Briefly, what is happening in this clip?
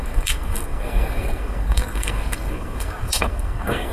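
Close-up eating sounds.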